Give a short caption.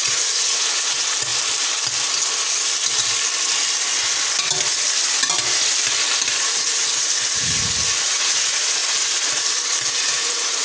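Chopped tomato and onion frying with a steady sizzle in a stainless steel pot, stirred with a metal spoon.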